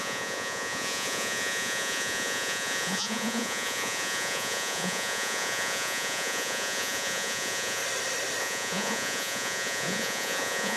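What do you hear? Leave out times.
Handheld hair dryer blowing steadily, a constant rushing hiss with a faint whine in it, with a few short low grunts over it.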